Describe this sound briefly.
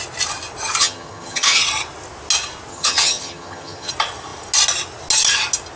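Large metal spoon stirring damp cornbread dressing in a metal frying pan.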